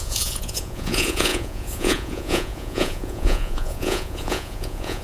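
A thin Lay's potato chip crunching as it is chewed with the mouth closed, about two crunches a second. A dull thump comes a little past halfway.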